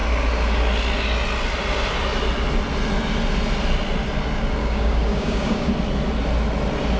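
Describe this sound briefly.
ATR 72 turboprop airliner's twin engines and propellers running, a steady drone with several steady tones held above a deep hum.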